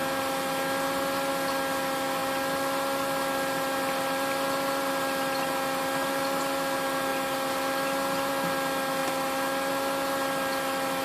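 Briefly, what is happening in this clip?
Small egg incubator's fan motor humming steadily at one constant pitch.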